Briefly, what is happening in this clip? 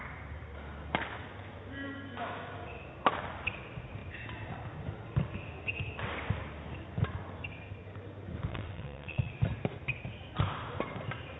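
Badminton rally: sharp cracks of rackets striking the shuttlecock.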